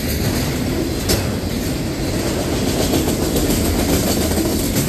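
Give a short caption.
Autorack freight cars rolling past close by: a steady low rumble with repeated clacks from the wheels.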